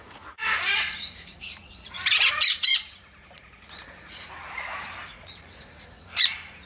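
Nanday conures (black-hooded parakeets) calling: a series of harsh, shrill chirps and squawks in quick clusters, the loudest a single sharp screech about six seconds in.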